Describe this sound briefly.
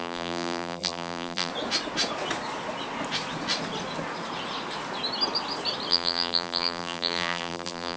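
Chicks peeping faintly: short high cheeps scattered throughout.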